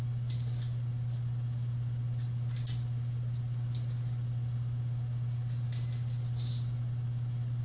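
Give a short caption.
A steady low hum, loudest throughout, with scattered light clicks and ticks at irregular moments.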